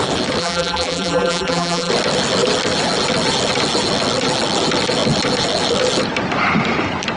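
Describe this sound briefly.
Fishing reel being cranked to wind fresh line onto its spool: a steady, fast run of fine gear clicks and ratcheting.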